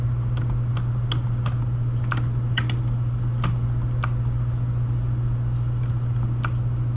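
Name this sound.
computer keyboard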